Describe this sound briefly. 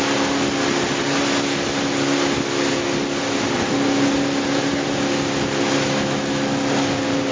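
A boat's engine running steadily at cruising speed, a low hum over the rush of water past the hull and wind.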